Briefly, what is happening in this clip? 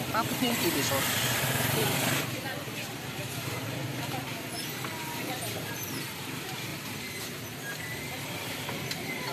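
Roadside traffic.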